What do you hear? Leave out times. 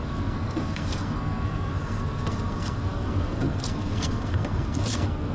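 Eggs and diced vegetables sizzling on a flat-top griddle, with occasional clicks and scrapes of a metal spatula, over a steady low kitchen hum.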